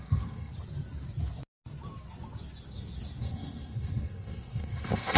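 Insects chirping in a high, evenly repeated pattern over a low rumble. Near the end comes a short burst of loud flapping and scuffling from a rooster's wings.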